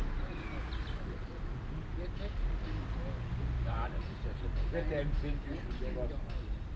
cologne, kyllstrasse, autowerkstatt
soundmap nrw/ sound in public spaces - in & outdoor nearfield recordings